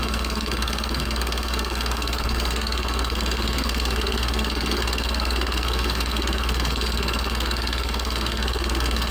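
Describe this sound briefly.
Film projector running with a steady mechanical whirr and a constant low hum, the only sound on the track of a silent home movie.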